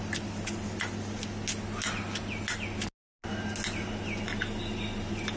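Metal spoon clinking and scraping against a small glass bowl while mashing Mexican mint leaves: irregular sharp clinks, roughly one every half second, some ringing briefly, over a steady low hum. The sound cuts out for a moment a little past halfway.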